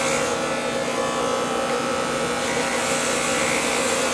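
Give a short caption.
Corded electric hair clippers buzzing steadily.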